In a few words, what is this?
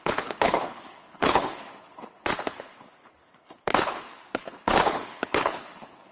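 firework cake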